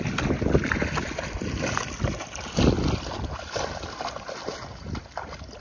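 Wind buffeting the microphone in uneven gusts, loudest about two and a half seconds in, with water splashing as a dog wades in the shallows.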